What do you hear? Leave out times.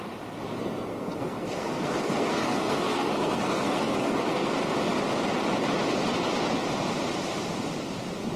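Ocean surf on a beach.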